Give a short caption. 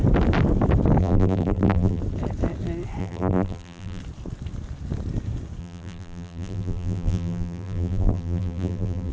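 Bicycle rattling and knocking over a rough path, with wind noise on the microphone.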